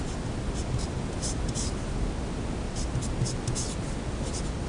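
Felt-tip marker writing on paper: short scratchy strokes in quick, irregular groups as letters are written out.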